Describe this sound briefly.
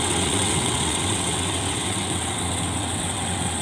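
Kubota combine harvester running as it cuts and threshes rice.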